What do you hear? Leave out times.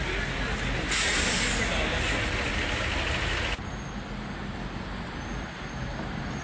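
Road traffic on a wet road: vans, cars and buses passing with engine rumble and tyre noise. The noise changes abruptly several times.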